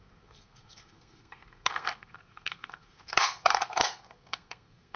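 Plastic battery cover of a Kitchen Mama electric can opener being fitted back onto its body: scattered light clicks and scrapes of plastic on plastic, then a cluster of louder clicks about three and a half to four seconds in as the cover snaps into place.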